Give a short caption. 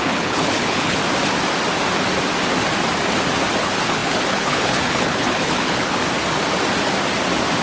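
Steady, even hiss of rain falling on rainforest foliage.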